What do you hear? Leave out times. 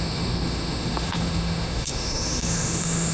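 About six short, sharp clicks and taps of a male northern cardinal's beak cracking sunflower seeds at a feeder, over a steady high-pitched buzz of insects.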